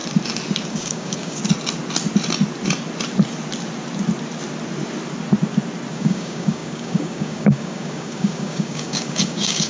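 Fillet knife cutting along the backbone of a pufferfish on a bamboo cutting board: soft irregular ticks and scrapes of the blade on bone and board. There is one sharp knock about seven and a half seconds in, and a run of short scraping strokes near the end.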